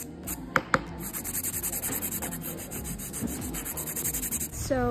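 A nail buffer block rubbed quickly back and forth over a false fingernail, a fast run of rasping strokes, with two sharp clicks a little over half a second in. The strokes stop near the end, where a woman starts talking.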